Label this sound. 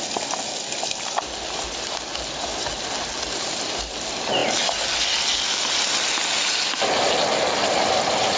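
river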